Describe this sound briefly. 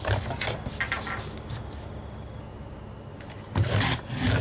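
Sliding paper trimmer cutting cardstock, along with sheets of card being slid, rubbed and shuffled on the trimmer bed and cutting mat. The sounds come in several short bursts of scraping and rustling with brief pauses between them.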